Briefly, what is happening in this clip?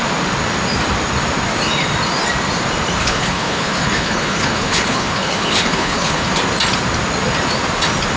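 Tropical rainforest ambience: a steady hiss of background noise with faint, scattered bird chirps.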